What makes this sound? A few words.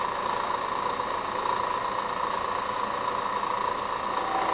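milling machine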